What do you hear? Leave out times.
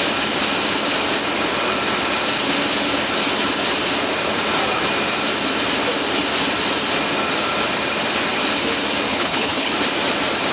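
Vintage multi-cylinder vertical stationary engine running steadily, a loud, even, fast mechanical clatter that does not change.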